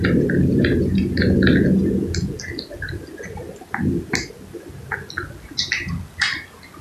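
Tabby cat eating chunks of wet cat food from a plastic plate: rapid wet chewing and licking clicks of its mouth, with a low rumble through the first two seconds.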